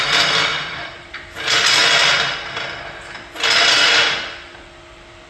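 Tall underhoist support stand being adjusted under a lifted vehicle: three sliding, scraping strokes of its metal pole, about two seconds apart, each fading off.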